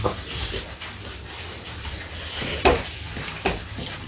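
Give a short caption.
Close-miked eating sounds.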